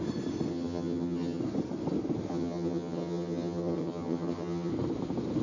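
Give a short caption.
Freight train of tank cars crawling past at very low speed: a steady, loud rumble of steel wheels and couplers on the rails.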